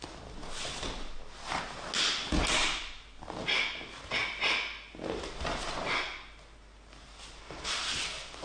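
Karate gi snapping and rustling with quick kata strikes and blocks, with bare feet stepping, sliding and thudding on judo mats. The heaviest thump comes about two seconds in.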